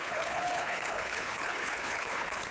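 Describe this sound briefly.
Audience applauding in a hall.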